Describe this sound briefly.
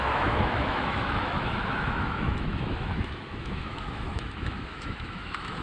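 Wind buffeting a bike-mounted camera's microphone, with road noise from riding a road bike in a group.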